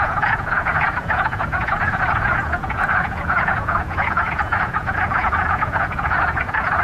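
Breeding chorus of male wood frogs: many short calls overlapping into a continuous din, the males calling to attract females.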